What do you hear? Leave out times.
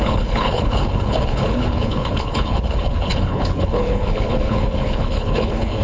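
Toyota pickup rally truck's engine heard from inside the cabin, revving up and dropping again through gear changes again and again at racing pace, over a constant heavy rumble of tyres on the dirt road.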